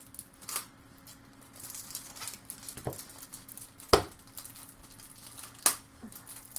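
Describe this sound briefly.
Baseball trading cards being handled and sorted in the hands: stiff cardstock rustling and sliding, with several sharp clicks as the cards are tapped and set down.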